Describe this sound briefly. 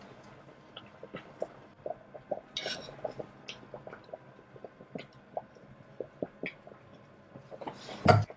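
Pot of water boiling on the stove for lasagna sheets: irregular bubbling and popping.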